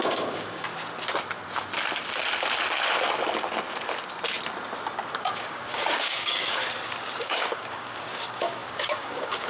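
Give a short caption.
Food thrown item by item into a plastic mop bucket: an irregular run of splats, thuds and clinks as eggs, vegetables and packaged food land and break in it.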